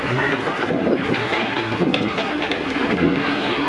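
Rally car engine running hard at speed on a gravel stage, with tyre and gravel noise and scattered small clicks of stones against the car.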